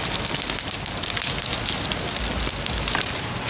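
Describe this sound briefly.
A blade chopping into something hard.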